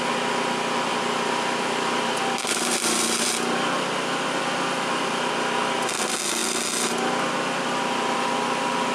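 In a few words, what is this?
welder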